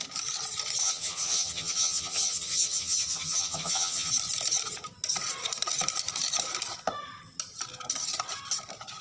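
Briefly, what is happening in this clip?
A wire whisk beating thick sweet-martabak batter in a bowl, a fast wet slapping with the wires clicking against the bowl's side. The whisking stops briefly a few times.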